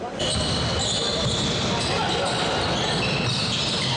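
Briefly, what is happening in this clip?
Live basketball game sound in a large gym: a ball bouncing on the hardwood court, with voices echoing around the hall.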